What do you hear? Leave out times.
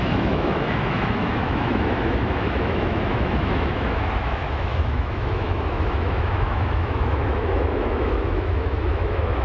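Condor Airbus A321-211's twin CFM56 turbofan engines: a high whine over a steady rush, growing louder.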